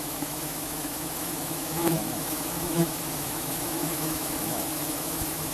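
A swarm of giant honeybees buzzing around their exposed comb as smoke drives over them: a steady droning hum that swells briefly twice, about one and a half and two and a half seconds in.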